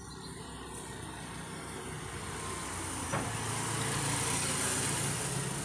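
Motor scooter engine approaching and passing close by, getting steadily louder, loudest about four to five seconds in.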